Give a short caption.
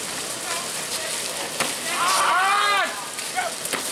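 Fire hose stream spraying water, a steady rushing hiss that runs through the run.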